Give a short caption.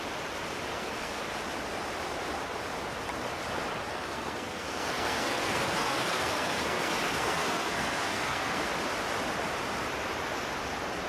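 Ocean surf washing steadily against the shore.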